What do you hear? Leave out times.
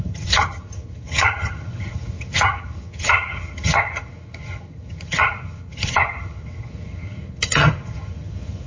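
Chef's knife cutting a head of cauliflower on a wooden cutting board: a series of sharp knocks as the blade meets the board.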